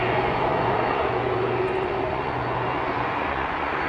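Airbus A330-300's Rolls-Royce Trent 700 jet engines running at taxi power: a steady jet rush with a thin high whine over a low hum.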